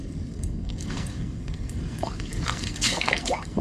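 A hooked fish splashing and thrashing in the water of an ice-fishing hole, with a louder burst of splashing late on as it is pulled out onto the ice.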